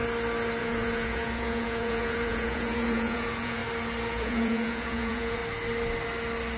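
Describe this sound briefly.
Small electric ducted fan on a homemade model hovercraft, running with a steady whine.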